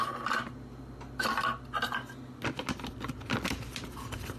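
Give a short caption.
A plastic pouch of dried cranberries being handled and crinkling, with irregular clicks and taps.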